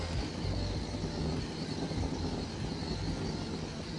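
WPL D42 RC drift van's electric motor and gearbox whining as the van drives across a hard floor, the high whine dipping slightly and then holding a steady pitch.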